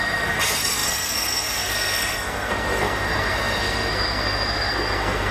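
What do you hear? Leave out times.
A Sprinter diesel multiple unit running slowly into a platform. Its engine hums steadily and its wheels click over the rail joints.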